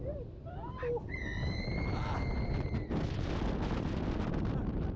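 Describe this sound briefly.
Heavy wind rushing over the microphone of a launched roller coaster in motion, with riders screaming and yelling in several bursts.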